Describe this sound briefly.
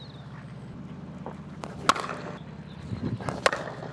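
Cricket bats striking balls in practice nets.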